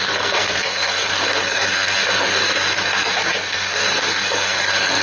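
Automatic switch assembly machine running: a continuous hum and high steady tone under a rapid, irregular clatter of small mechanical clicks and knocks.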